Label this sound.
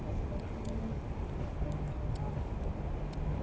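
wind noise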